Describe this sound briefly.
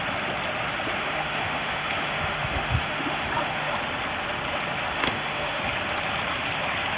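Shallow river running over a gravel bed.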